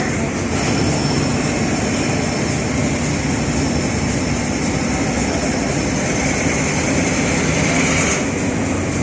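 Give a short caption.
Heavy machinery running steadily, with indistinct voices in the background.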